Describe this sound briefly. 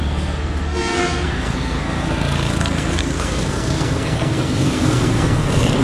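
Steady low rumble of road traffic running past on the highway.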